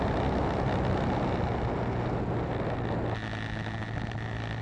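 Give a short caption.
BMW G650GS single-cylinder motorcycle engine running at steady cruising speed under heavy wind rush on the camera.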